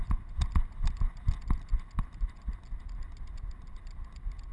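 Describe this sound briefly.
Dog's running footfalls jolting a harness-mounted camera in a steady rhythm of thuds and rattles.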